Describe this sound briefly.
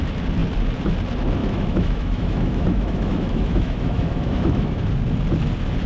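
Heavy thunderstorm rain pelting the car's windshield and roof, heard from inside the moving car, over a steady low rumble.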